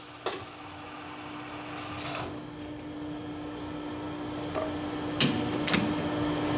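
Metal lathe after a cut, with a steady machine hum underneath, while the chuck is worked by hand to release a finished bushing: a few sharp metal clicks and knocks, about a second in, near two seconds, and two close together near the end.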